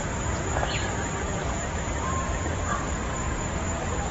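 Insects giving a steady, unbroken high-pitched drone over a low rumble, with a few faint short chirps.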